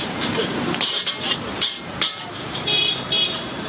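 Metal spatula clanging and scraping against a large iron wok while stir-frying rice, with about four sharp clangs over a steady sizzle.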